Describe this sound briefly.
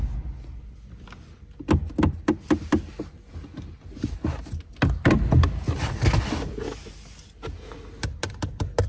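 Hard plastic clicking, knocking and scraping as a car's glovebox is opened, the cabin air filter housing cover is unclipped and the old filter is slid out.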